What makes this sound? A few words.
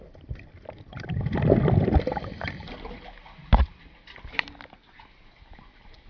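water splashing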